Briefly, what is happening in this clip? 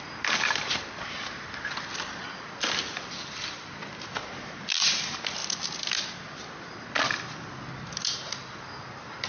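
Wood being chopped from a downed tree for firewood.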